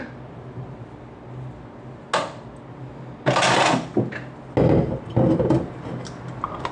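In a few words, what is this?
clatter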